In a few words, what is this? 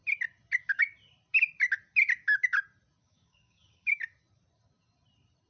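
bulbul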